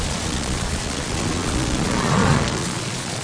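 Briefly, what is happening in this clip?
Rain falling with thunder.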